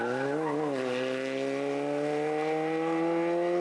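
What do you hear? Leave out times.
Citroën Saxo race car's engine at full throttle, revving up in a long rising pull.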